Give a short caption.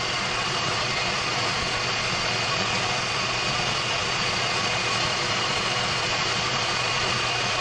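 Westinghouse J34 turbojet running steadily at part throttle on a moving pontoon boat. It makes an even rush of exhaust noise with a steady high whine over it.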